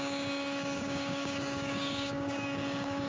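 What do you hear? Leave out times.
An electric power tool running steadily with a constant whine over a hiss, its tone shifting a few times as the load changes, with a few light knocks.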